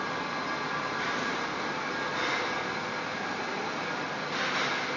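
Fiber opening and recycling production line running: a steady, continuous machine noise with a faint hum running through it.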